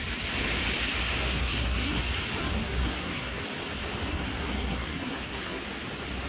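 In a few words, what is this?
rain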